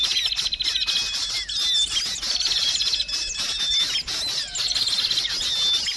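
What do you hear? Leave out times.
Dense, continuous chorus of noisy sooty-headed bulbul (kutilang) calls mixed with the chirps of small birds: a bird-lure recording used to draw wild birds in.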